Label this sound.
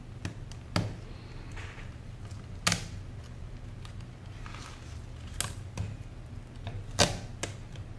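tool clicks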